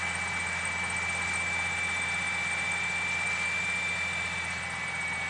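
Fendt 712 tractor driving a power harrow and seed drill, heard at a distance: a steady engine drone under a constant high-pitched whine from the PTO-driven machinery.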